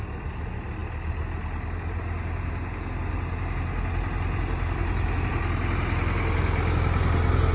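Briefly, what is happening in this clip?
Fire trucks' diesel engines in a slow convoy.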